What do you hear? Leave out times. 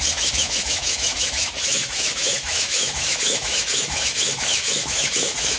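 Sandpaper on a flat block rubbed by hand over the cylinder head's intake-manifold mounting face, in quick, even back-and-forth strokes. This is the truing of the mating surface before a new gasket goes on.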